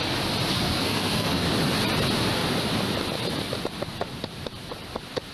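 Ocean surf surging against a lava ocean entry, a rushing wash of water that swells to a peak about one and a half seconds in and then eases. Over the last two and a half seconds comes a quick run of about ten sharp pops.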